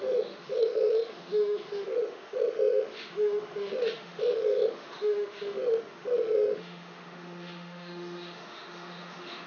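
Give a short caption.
A dove cooing.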